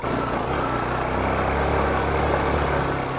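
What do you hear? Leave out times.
Yamaha FZ motorcycle engine running.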